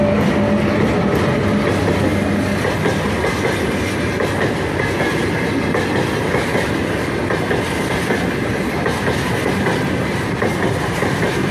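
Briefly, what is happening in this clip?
Freight train of open gondola wagons rolling past close by, with a steady rumble and wheels clacking over the rail joints.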